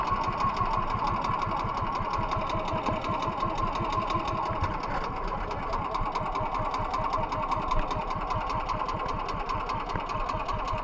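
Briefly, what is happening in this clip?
Small engine of a motorized outrigger fishing boat running steadily under way, a fast even putter.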